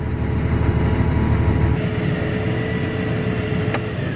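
Combine and grain-cart tractor engines running steadily while the combine's unloading auger pours corn into the cart: a deep drone with a thin steady whine over it. The drone changes about two seconds in, and there is a single click near the end.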